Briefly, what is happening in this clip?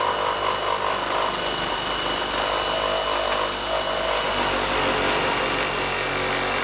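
Ridgid 18-volt Octane cordless reciprocating saw running at full speed, its 6-inch wood-cutting blade sawing through a solid 4x4 post, with a steady high whine from the motor.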